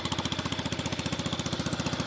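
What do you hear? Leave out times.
1965 Ford T-1000 garden tractor engine running steadily at a high idle, held fast because with no battery it has to keep up the charge.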